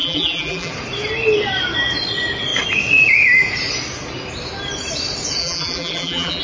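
Several small birds chirping and singing in the trees, many short calls overlapping, with a louder falling call about three seconds in, over a steady low background hum.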